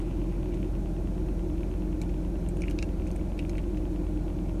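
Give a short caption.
Steady low hum of a car's interior with the vehicle running, with a few faint light clicks.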